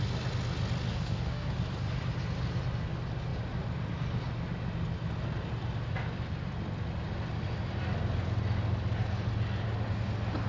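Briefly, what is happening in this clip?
GE ES44AC diesel locomotive's engine working hard under heavy throttle, a loud, steady low drone.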